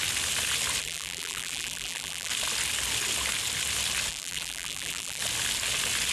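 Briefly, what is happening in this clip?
Fountain jets arcing through the air and splashing steadily into a shallow stone basin, a continuous hiss of falling water.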